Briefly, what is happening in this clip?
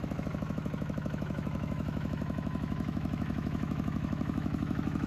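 Single-cylinder diesel engine of a two-wheel walking tractor running steadily under load with a rapid, even beat as it pulls a levelling board through wet paddy mud.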